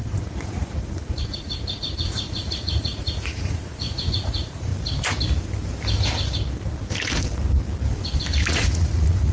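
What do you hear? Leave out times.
Grey go-away-bird bathing in a shallow bird bath: a series of short splashes and wing flutters in the water.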